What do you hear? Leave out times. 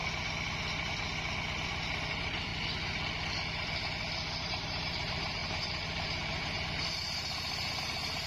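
Homemade engine-driven circular sawbench ripping coconut palm wood, the blade whining high while it cuts.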